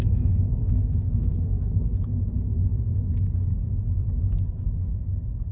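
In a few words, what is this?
car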